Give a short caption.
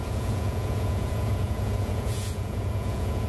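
EMD SD70ACe and SD70MAC diesel locomotives, 16-cylinder two-stroke EMD 710 engines, working hard while the train barely moves: a loud, steady engine drone with a thin steady whine. The train is stalling on the grade and starting to slip its wheels.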